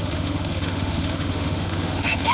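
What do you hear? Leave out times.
A pack of motorcycles runs steadily close behind a racing bullock cart.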